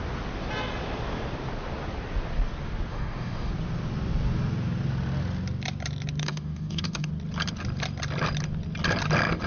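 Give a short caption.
Street traffic noise, a steady wash of passing vehicles.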